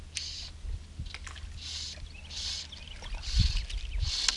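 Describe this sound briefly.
Fly line being stripped in by hand through the rod guides in short hissing pulls, bringing in a small hooked fish, over a steady low hum. The pulls come a few at a time.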